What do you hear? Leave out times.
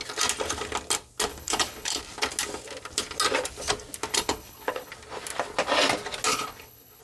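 Screwdriver and wires clicking and tapping against a metal electrical enclosure while terminal screws are worked, a run of irregular small clicks and light rattles.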